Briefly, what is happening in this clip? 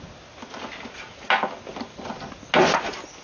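Small handling sounds from plumbing work under a sink.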